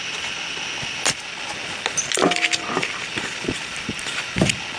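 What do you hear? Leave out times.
Scattered clicks and small metallic rattles from a metal-sheathed camera tether cable being batted and dragged by a kitten.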